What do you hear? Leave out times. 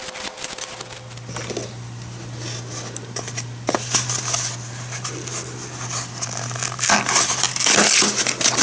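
Paper towel rubbing and scraping over hard plastic egg-mold parts as they are wiped with oil, with small clicks and knocks as the plastic pieces are handled.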